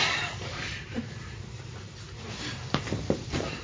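Mostly quiet room. A short vocal sound trails off at the start, then a few light taps come near the end.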